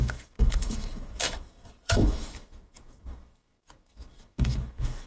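Trading cards being handled by hand: a few soft clicks, taps and slides as a card is moved and set down.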